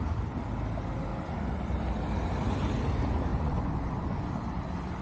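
Steady street traffic noise: cars running along the road beside the sidewalk, heard as a continuous low rumble.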